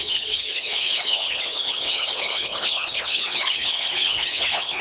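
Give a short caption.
Oriental magpie-robins (kacer) singing without a break: a dense, continuous run of fast, varied whistles and chirps.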